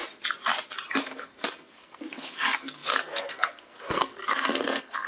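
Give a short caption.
Carbonated ice being bitten and chewed close to the microphone: a near-continuous run of crisp, rapid crunching crackles, with brief lulls between bites.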